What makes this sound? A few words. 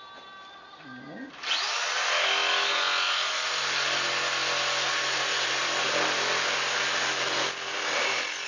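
power shears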